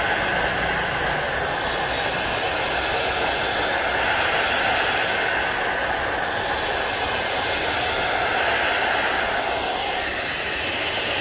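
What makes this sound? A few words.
heat gun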